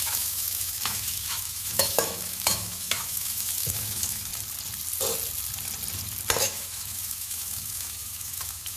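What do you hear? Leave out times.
Sliced onions sizzling in hot oil in a metal kadai, frying toward golden brown.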